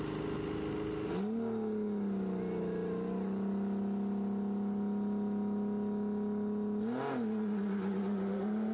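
A tuff truck's engine revved high and held at steady high revs under power, climbing about a second in and giving one quick extra blip near the end.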